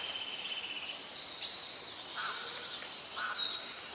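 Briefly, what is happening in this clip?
Birds chirping and calling: repeated high chirps and rapid trills.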